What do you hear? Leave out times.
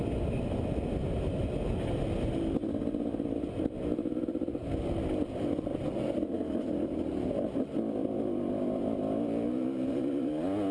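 Enduro motorcycle engine running along a dirt trail.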